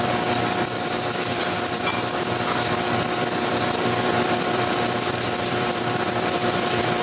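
Automatic submerged-arc welder running a circumferential seam on a rotating steel LPG cylinder: a steady hiss and sizzle over a steady machine hum. The hum drops out near the end.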